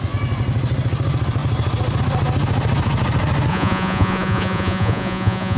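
Motorcycle engine running steadily close by, a low even pulsing hum, with two sharp clicks a little before the end.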